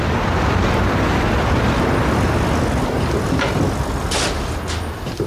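Steady rumble of street traffic with a low hum, easing slightly after about four seconds, with a few sharp clicks and knocks over the last two seconds.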